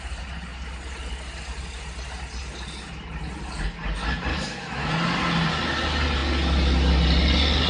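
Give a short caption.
Lorries and buses driving round a hairpin bend, their heavy diesel engines rumbling loudly as each passes.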